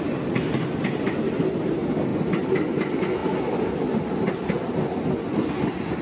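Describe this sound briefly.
Retired R42 subway cars hauling a refuse train over a steel elevated viaduct: a steady rumble of wheels on rail.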